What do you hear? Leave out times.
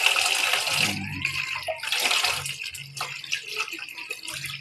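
Tap water running and splashing into a stainless steel basin as plastic baby bottles are rinsed by hand, washing out leftover milk.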